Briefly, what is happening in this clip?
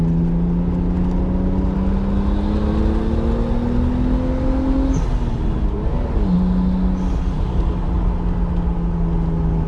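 Nissan RB25 turbocharged inline-six under way, heard from the driver's seat.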